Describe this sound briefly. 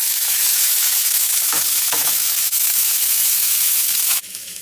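Chicken drumsticks sizzling loudly in hot oil in a frying pan as they sear, with a few light knocks along the way.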